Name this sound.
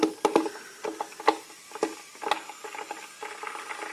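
electric kettle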